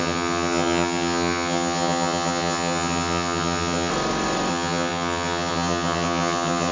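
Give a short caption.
Gravity-feed air spray gun hissing steadily as it sprays paint onto plastic car door trim panels, over a steady mechanical hum.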